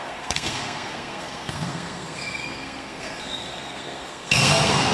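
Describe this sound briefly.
Indoor volleyball play in a big echoing hall: sharp ball strikes, sneakers squeaking on the court and players shouting.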